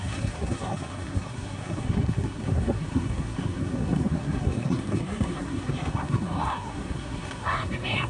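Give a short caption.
Motorcycle tricycle running under way, a steady rough engine and ride rumble.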